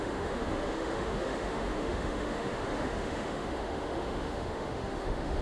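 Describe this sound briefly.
Rushing floodwater of a swollen, muddy river: a steady noise of fast-moving water.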